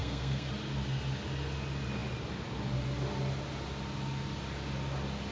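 A steady low mechanical hum over even background noise, with no distinct events.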